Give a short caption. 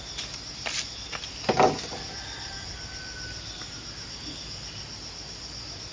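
Steady high-pitched drone of insects such as crickets, with scattered knocks and clatters of bamboo poles being handled.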